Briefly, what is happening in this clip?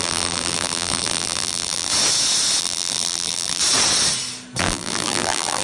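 CNC plasma cutter torch hissing steadily as it cuts through metal plate.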